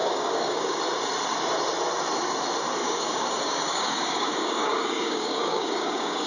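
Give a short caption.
Northrop F-5E Tiger II jet fighters' twin turbojets running on the ground as they taxi: a steady, even rush of jet noise with a high, constant whine on top.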